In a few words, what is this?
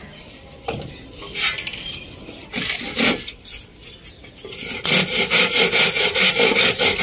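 hand saw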